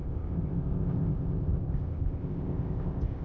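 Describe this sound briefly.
Car driving along a road: a steady low rumble of engine and tyre noise.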